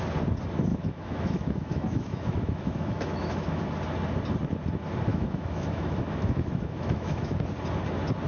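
Locomotive 401Da-131 running along the track, a steady, loud low drone of its diesel engine mixed with wheel and rail noise.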